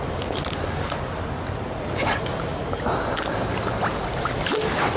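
Fishing rod and fixed-spool reel being handled as the waggler float is drawn back and the line sunk after a cast: a few soft clicks and ticks over a quiet background, with one sharper click near the end.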